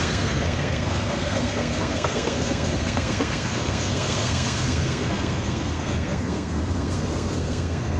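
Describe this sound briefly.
Boxcars and covered hoppers of a Norfolk Southern freight train rolling past close by. Their steel wheels make a loud, steady rumble on the rails that does not let up.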